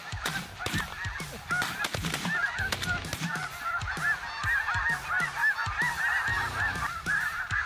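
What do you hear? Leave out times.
A large flock of snow geese calling overhead, a dense continuous chorus of high yelping honks.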